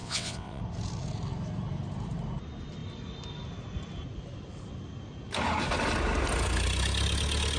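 Tractor engine running with a low, steady rumble, then much louder and rougher for nearly three seconds from about five and a half seconds in.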